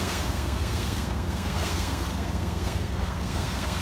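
Motorboat running fast over choppy river water: a steady engine drone under wind buffeting the microphone, and spray and waves hitting the hull in surges about every half second.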